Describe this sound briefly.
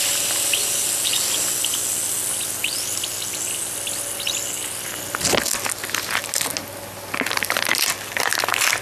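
White liquid fizzing in a small plastic cup.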